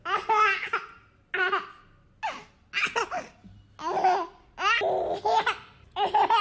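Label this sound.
laughter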